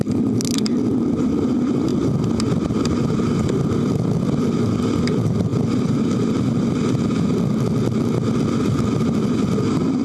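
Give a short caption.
Steady wind and road noise on a handlebar-mounted camera while riding a Trek 7.3 FX hybrid bicycle along a road.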